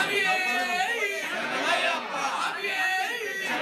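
Several people's voices at once, overlapping and loud, from a group gathered at the pooja.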